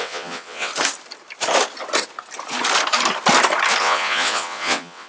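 Stone chopper striking a giant bamboo culm in quick, even strokes that stop about a second in. Several stretches of rustling, scraping noise follow as the deeply cut culm is handled.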